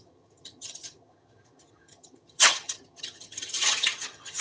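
Foil wrapper of a trading-card pack crinkling and being torn open, in several short noisy rustles. The loudest comes about two and a half seconds in, followed by a run of crinkling near the end. A faint steady hum lies underneath.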